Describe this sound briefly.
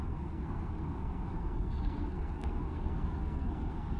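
An engine running steadily with a low rumble.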